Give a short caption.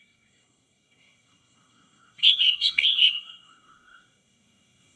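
Sooty-headed bulbul singing.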